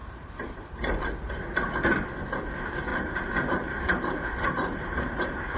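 Articulated trailer's landing legs being wound by their hand crank: the leg gearbox whirs steadily with irregular clicks and knocks as the handle turns.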